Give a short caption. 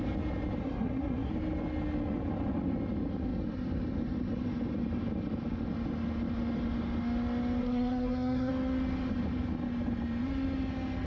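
BMW S1000XR's inline-four engine at a steady cruise.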